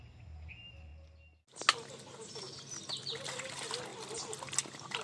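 Water splashing and sloshing in a metal basin as a plucked chicken is washed by hand, with many small sharp splashes, starting suddenly about one and a half seconds in. Before that, faint bird chirps over a low hum.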